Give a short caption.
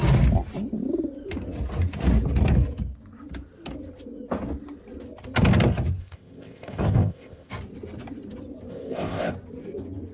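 Racing pigeons cooing in low, wavering calls, broken by several loud knocks and rustles as hands handle the sitting bird and its clay nest bowl.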